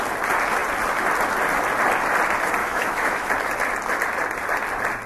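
Audience applauding: many hands clapping together in a dense, loud patter.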